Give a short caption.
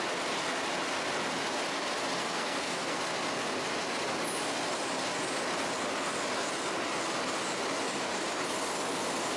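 Industrial washer extractor running, its drum turning a load of laundry in water: a steady, loud rushing noise that does not let up.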